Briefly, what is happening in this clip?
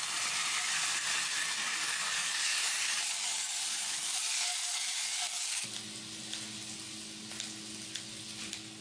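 Korean-BBQ-marinated beef short ribs sizzling in a hot cast-iron skillet.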